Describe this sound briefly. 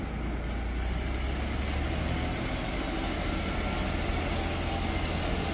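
Caterpillar D7G bulldozer's six-cylinder diesel engine running under load, a steady heavy drone, as the crawler moves through mud.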